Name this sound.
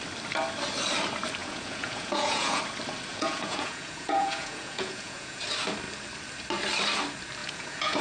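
ladle stirring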